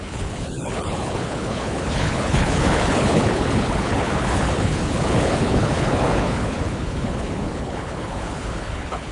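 Rushing water and breaking waves as a sailing yacht drives through choppy sea, with wind buffeting the microphone. It swells louder about one and a half seconds in and eases off again near the end.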